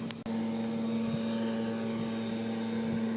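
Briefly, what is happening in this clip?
A steady mechanical hum of an engine or motor at one even pitch.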